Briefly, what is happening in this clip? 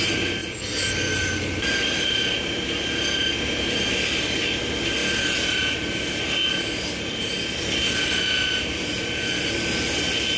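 Steel plier blanks being ground against a motor-driven abrasive grinding wheel: a steady, loud rasping grind over the whine of the spinning wheel.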